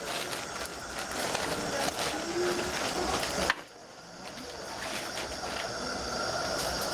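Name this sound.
plastic bag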